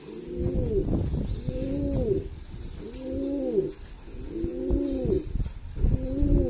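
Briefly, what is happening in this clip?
Veleño pigeon cooing close by.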